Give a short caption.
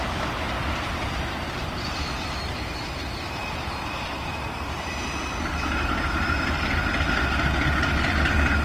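KiwiRail diesel-electric freight locomotive running at low speed as it approaches hauling tank wagons, with a steady low engine rumble and faint thin squeals from the wheels on the rails.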